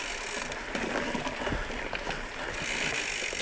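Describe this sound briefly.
Mountain bike ridden along a dirt trail: a continuous rush of tyre noise and wind on the microphone, with short rattles and knocks from the bike over bumps.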